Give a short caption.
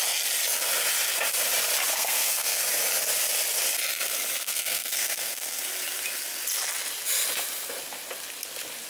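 Marinated pork cutlets sizzling on a wire grill rack over a charcoal fire, with fat crackling and popping through the hiss.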